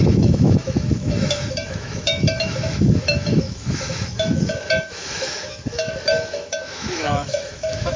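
Bells on grazing cows clanking in short, irregular strikes, over a low rumble that eases after the first second.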